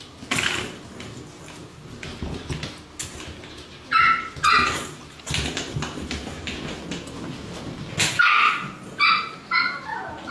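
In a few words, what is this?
dog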